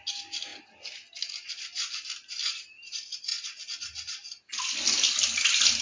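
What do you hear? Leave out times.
A scrub pad scouring a brass oil lamp in quick repeated rubbing strokes.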